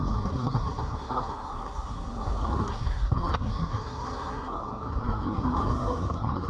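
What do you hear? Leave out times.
Kona Process 134 mountain bike descending a dirt singletrack: a steady rush of air and tyre noise, dull and muffled, broken by many small knocks and rattles as the bike runs over roots and bumps.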